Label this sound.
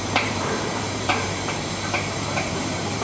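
hammer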